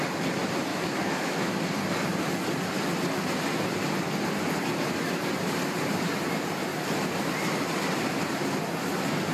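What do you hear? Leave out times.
Loud, steady din of a carnival band and crowd in a large hall, heard as a dense rumbling wash without clear beats or voices.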